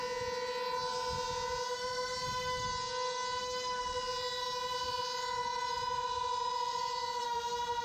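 Two-stroke glow engines of F3D pylon-racing model planes running at full throttle while held at the start line: a steady, piercing high whine with many overtones.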